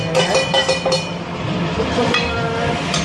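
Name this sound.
spoon and pot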